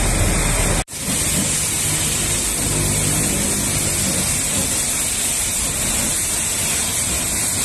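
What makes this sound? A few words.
pressure washer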